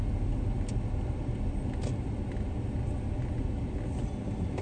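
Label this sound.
vehicle horn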